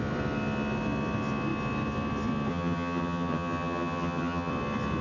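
Jet airliner engines during the climb after take-off, heard inside the passenger cabin: a steady rush of noise with several steady whining tones over it.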